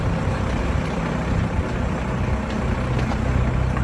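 Diesel 4x4 engine running at low speed over a rocky dirt track, heard from inside the cabin as a steady low hum, with a few faint knocks from the rough ground.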